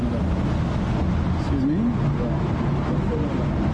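Loud, steady low rumbling ambience in a rail station concourse, with faint voices in the background.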